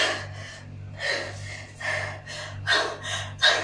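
A woman gasping in short breathy puffs, six or seven of them, as she strains to crush a watermelon between her thighs.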